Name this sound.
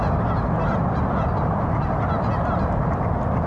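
bird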